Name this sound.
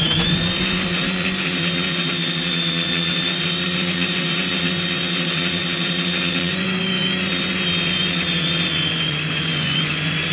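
quadcopter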